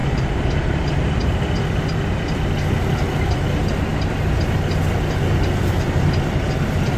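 Semi-truck's diesel engine idling steadily, heard from inside the cab while the tractor-trailer reverses slowly, with a faint regular ticking about twice a second.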